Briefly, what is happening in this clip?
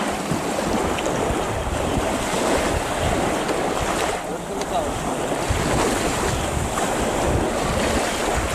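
Steady wash of small Black Sea waves on a sandy beach, with wind buffeting the microphone.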